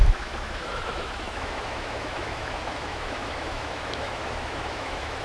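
Small creek flowing steadily, an even rushing hiss, with a brief low thump right at the start.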